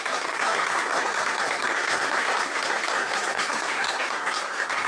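Audience applauding: dense, steady clapping from many hands that starts to die down near the end.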